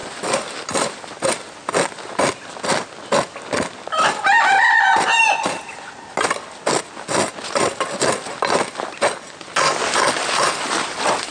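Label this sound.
chicken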